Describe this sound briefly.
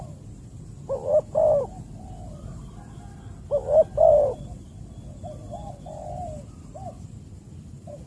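Spotted doves cooing.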